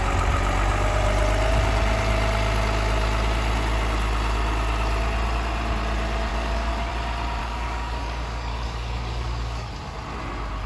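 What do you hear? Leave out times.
Motor grader's diesel engine running steadily with a low drone.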